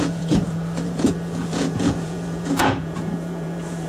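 Wooden cabinet doors and locker lids on a motor yacht being opened and shut: a string of soft knocks and clicks, with two sharp latch-like clicks about three and four seconds in. A steady low hum runs underneath.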